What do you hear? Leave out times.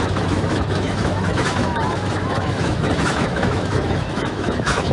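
Miniature park train passing, its wheels clicking over the rail joints in a steady run.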